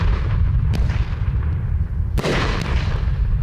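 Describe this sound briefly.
500-gram repeater firework cake firing: a long run of sharp bangs from the shells lifting and breaking, over a constant low rumble.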